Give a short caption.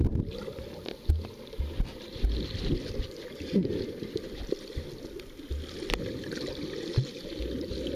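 Muffled underwater sloshing and bubbling, heard through a camera held under the surface, with irregular surges and a few knocks as swimmers kick close by.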